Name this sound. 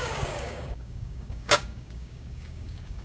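winch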